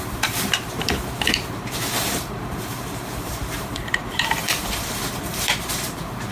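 Pioneer DVD remote control being handled, its plastic battery cover slid off and clipped back on: a series of sharp plastic clicks and snaps, with light handling rustle between them.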